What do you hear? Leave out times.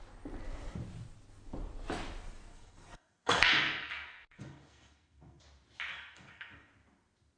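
A few footsteps and knocks.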